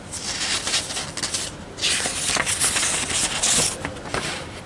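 Sheets of graph paper rustling and sliding as they are handled, in two longer stretches and a short third one near the end.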